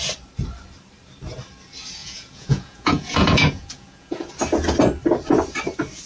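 Hand tools being handled and set down on a wooden workbench: a few light knocks, a louder rattling clatter about two and a half seconds in, then shuffling and a couple of sharp clicks near the end.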